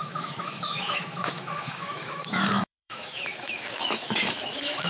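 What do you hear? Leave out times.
Loose corn kernels clicking and rustling in a metal tray as hands stir through them, with birds chirping in the background.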